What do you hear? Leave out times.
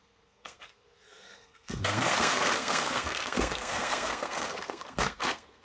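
A cardboard shipping box being opened by hand.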